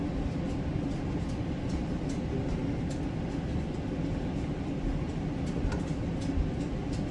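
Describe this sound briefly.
A steady, fan-like hum, with a few faint clinks from a ladle scooping syrup out of a stainless steel pot and into a jar.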